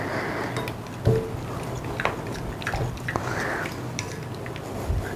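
Fork stirring a wet mix of beaten eggs, curd and milk in a glass bowl as milk is poured in: quiet squelching and sloshing, with a few light clicks of the fork against the glass.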